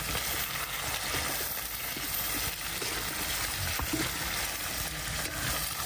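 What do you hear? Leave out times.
Local rooster meat frying in a pan, sizzling steadily.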